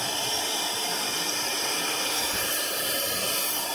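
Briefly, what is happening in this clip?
4.5 kW HQD spindle of a 1525 CNC router running at high speed while its bit carves a relief into a wood board: a steady high whine over a continuous cutting hiss.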